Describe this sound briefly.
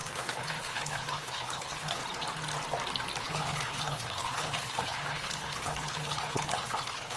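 Tabletop water fountain running: a steady trickle of water spilling from pot to pot and splashing into the basin below.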